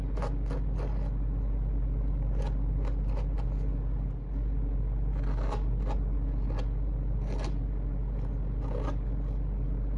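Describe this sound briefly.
Metal palette knife scraping and spreading thick texture paste over a gritty, textured canvas in short, irregular scratches, over a steady low background hum.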